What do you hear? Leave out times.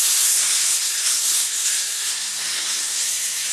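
Plasma cutter cutting steel, a loud steady hiss of air and arc that wavers as the torch works.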